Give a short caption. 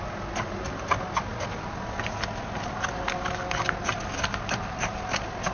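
Fabric shears snipping through fabric along a paper pattern.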